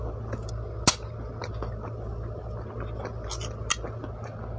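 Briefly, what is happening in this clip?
Soft chewing clicks close to the microphone over a steady low hum.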